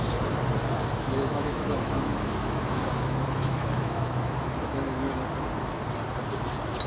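Steady street traffic noise with a low engine hum, and faint voices now and then in the background.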